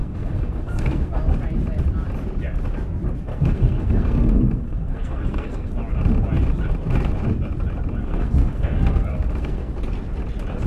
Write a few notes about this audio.
Return steam train journey between Totnes and Buckfastleigh. As with the earlier journey from Buckfastleigh, there is the sound of the creaking carriage and an occasional hoot of the engines whistle. Recorded on a Zoom H5